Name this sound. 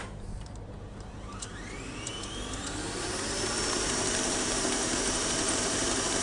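stand mixer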